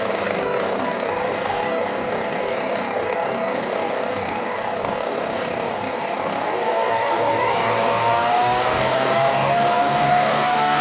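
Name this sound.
model helicopter engine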